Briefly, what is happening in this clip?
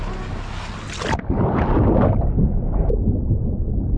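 A person plunging into muddy water and swimming under a wall: splashing.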